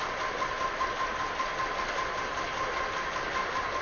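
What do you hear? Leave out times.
Homemade magnet-coupled crankshaft machine running on its small 12-volt DC electric motors: a steady motor whine over a fast, even mechanical clatter.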